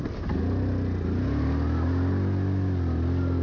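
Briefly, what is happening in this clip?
2018 Yamaha Kodiak 450 ATV's single-cylinder engine revving under load as it pulls through a muddy, water-filled rut.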